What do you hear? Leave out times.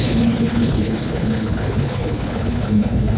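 Aerosol can of artificial snow spray hissing steadily, its level slowly falling as the can empties.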